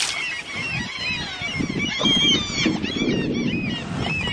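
A hooked pike thrashing and splashing at the water's surface beside the boat, loudest right at the start. Many short, repeated bird-like calls sound throughout.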